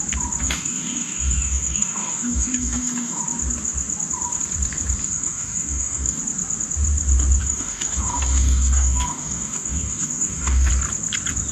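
Steady high-pitched insect drone of the forest, with a short call repeating about once a second. Scattered clicks and low thumps from a jackfruit being handled; the thumps are loudest about seven and a half to eight and a half seconds in.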